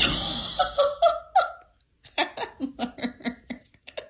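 A loud sudden sound right at the start that fades over about a second, then a person laughing in short repeated bursts, about five a second for a couple of seconds.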